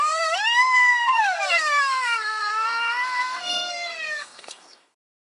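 White rhinoceros squealing: a long, high call that wavers up and down in pitch, jumps to a new falling note about three seconds in, then stops.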